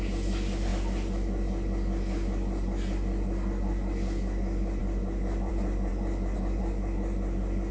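Steady low hum throughout, with a few faint, short scratches of a graphite pencil drawing lines on sketchbook paper in the first half.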